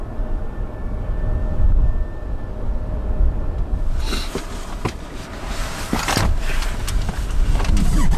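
A car with a low rumble; about halfway a rush of outside air noise comes in, followed by a sharp click, like a car door being opened.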